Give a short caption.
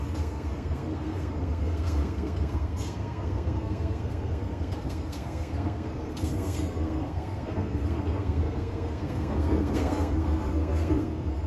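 Cabin noise of a Hong Kong MTR M-train metro car running on the line: a steady low rumble from wheels and track, with a motor hum and a few short clicks.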